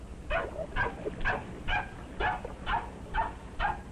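A steady series of short, bark-like animal calls, about two a second.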